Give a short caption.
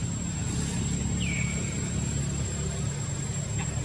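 Outdoor ambience: a steady low rumble and a steady thin high whine.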